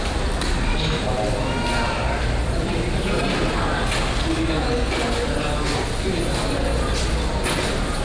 Ruifang Station, Ruifang Dist., New Taipei City - In the station lobby
In the station lobby
Sony PCM D50+ Soundman OKM II